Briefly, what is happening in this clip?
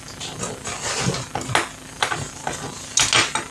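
Irregular light clicks and small knocks of plastic and metal parts being handled as a Canon iR2016/iR2018 copier fuser unit is taken apart by hand.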